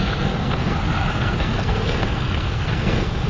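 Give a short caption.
Steady wind rumble on the microphone of a camera riding along on a bicycle, with a fainter hiss of motion and tyre noise above it.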